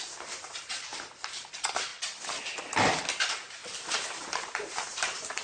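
Paper and card rustling and crinkling as a gift and card are handled on a wooden table, with one louder knock about two and a half seconds in.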